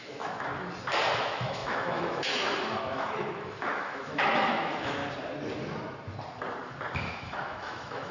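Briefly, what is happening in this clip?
Table tennis balls clicking off bats and table in short irregular hits, with people talking between them.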